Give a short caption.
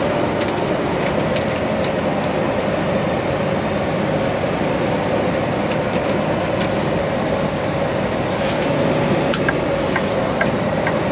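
Semi truck heard from inside the cab: a steady engine and road drone as it creeps along.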